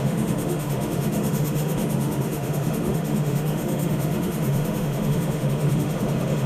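Coloured pencil rubbing back and forth on paper as an area is coloured in; faint and steady.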